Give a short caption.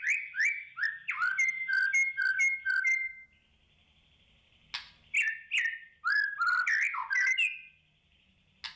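White-rumped shama singing.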